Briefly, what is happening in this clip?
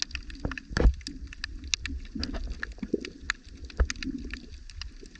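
Underwater sound picked up by a submerged camera: a muffled low rumble and water movement, with many sharp clicks and crackles scattered throughout.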